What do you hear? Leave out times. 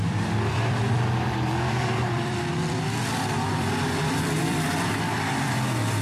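A pack of dirt-track modified race cars racing around the oval, their engines at high power with pitch sliding up and down as the cars lap the track.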